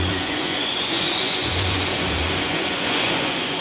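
Large wind tunnel fan starting up: a steady rush of air with a thin whine that rises slowly in pitch as the fan spins up.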